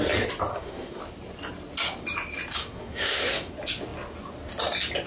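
Cold spicy bibim noodles being slurped and chewed: a run of short, noisy slurps, the longest about three seconds in.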